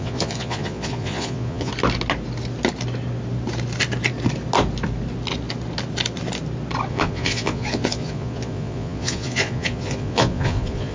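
Trading cards being handled: faint, irregular taps, clicks and crinkles, with a sharper tap about four and a half seconds in.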